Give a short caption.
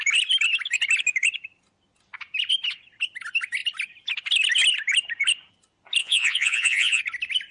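Bulbul singing.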